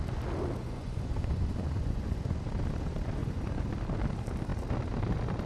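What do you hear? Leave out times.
Motorcycle riding at road speed: steady engine drone under heavy wind buffeting on the microphone.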